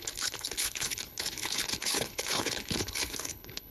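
Foil wrapper of a Donruss Optic football card pack being torn open and crinkled by hand, an irregular run of crackles that goes quiet just before the end.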